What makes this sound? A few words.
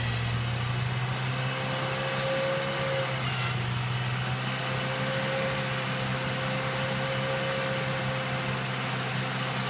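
engine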